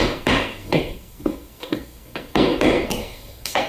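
A wooden mallet striking a tack remover about ten times in irregular sharp knocks, some in quick pairs, driving the blade under upholstery tacks to lift them out of a chair's wooden frame.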